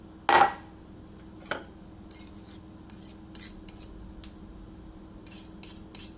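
A glass jar of blueberry preserves set down with a sharp knock on a stone countertop, then a metal spoon scraping and clinking faintly inside the nearly empty jar to get out the last bit of preserves.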